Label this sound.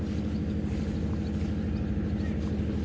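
engine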